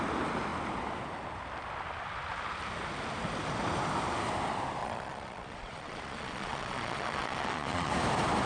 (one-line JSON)
{"title": "Qixingtan Beach, Xincheng Township - the waves", "date": "2016-07-19 14:27:00", "description": "sound of the waves\nZoom H2n MS+XY +Sptial Audio", "latitude": "24.04", "longitude": "121.62", "altitude": "6", "timezone": "Asia/Taipei"}